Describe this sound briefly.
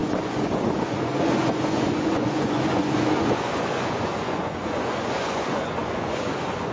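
Motorboat under way.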